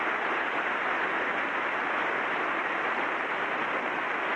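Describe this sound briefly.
Sustained applause from a large crowd, many people clapping at once, steady throughout.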